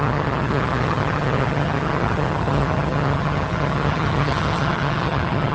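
Steady low mechanical drone with a hiss over it, the low hum dropping a little in pitch about two and a half seconds in.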